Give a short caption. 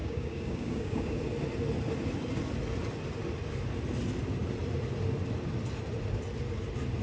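Passenger train coaches rolling past at the platform: a steady rumble of steel wheels on the rails.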